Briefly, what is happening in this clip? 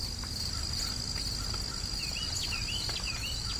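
Steady chorus of insects, crickets or katydids, a continuous high trill.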